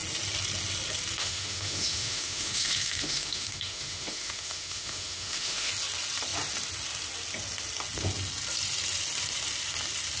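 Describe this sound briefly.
Hot oil sizzling in a frying pan as rounds of glutinous sticky rice cake go in to fry, with sharp crackles and pops.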